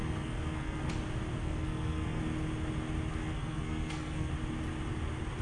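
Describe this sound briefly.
Helicopter cabin noise in flight: a steady, loud rumble of the rotor and engine.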